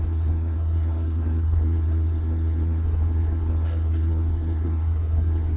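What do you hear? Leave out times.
Pen-style rotary tattoo machine running with a steady low buzz as it works ink into skin.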